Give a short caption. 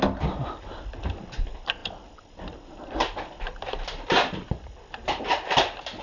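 Scattered light knocks and clicks at irregular intervals, the handling and movement noise of a player moving about with a Nerf blaster.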